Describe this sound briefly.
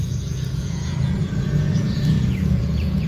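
Steady low outdoor rumble.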